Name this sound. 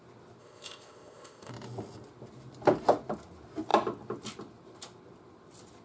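metal clatter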